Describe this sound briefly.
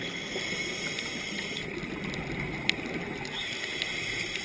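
Muffled underwater ambience heard from inside a camera housing: a steady low rush of water, with a few faint clicks and a soft pulsing hiss higher up.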